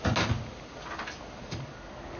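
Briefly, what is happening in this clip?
A cat playing in an empty bathtub.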